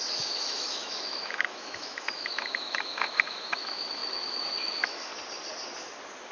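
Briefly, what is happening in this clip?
An insect trills steadily at a high pitch in the rainforest.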